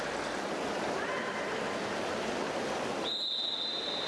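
Crowd cheering and applauding in a reverberant indoor pool hall, cut off about three seconds in by a long, steady, high-pitched whistle blast, the referee's signal for the synchronized swimming routine to begin.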